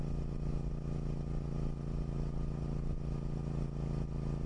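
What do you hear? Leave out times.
Triumph Speed Twin's parallel-twin engine and exhaust running at a steady cruising speed. The note holds one even pitch without revving or gear changes.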